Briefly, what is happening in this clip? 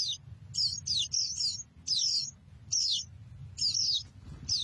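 Songbird nestlings begging in a ground nest.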